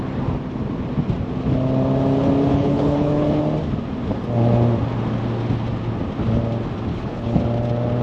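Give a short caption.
Mazda MX-5 NC's four-cylinder engine (BBR Super 185 tune) on the road, with wind and road noise.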